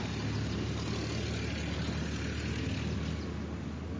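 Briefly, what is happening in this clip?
Crawler excavator's diesel engine running steadily under load, with scrapes and knocks as the bucket digs and dumps soil. Road traffic passes alongside.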